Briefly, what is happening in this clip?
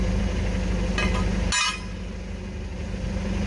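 Toyota forklift engine idling steadily.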